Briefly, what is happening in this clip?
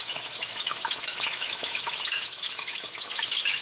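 Pieces of tilapia frying in hot oil in a wok.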